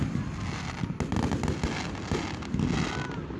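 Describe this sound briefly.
Fireworks show: aerial shells bursting in a dense, irregular run of bangs and crackles.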